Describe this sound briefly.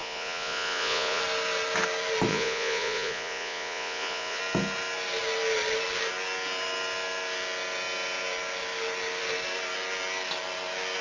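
Electric hair clippers running with a steady buzz while shearing hair off a head, with a rough rasping edge from the blades cutting.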